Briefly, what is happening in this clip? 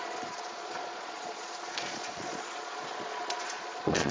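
An aerosol spray-paint can spraying the trailer's safety chains.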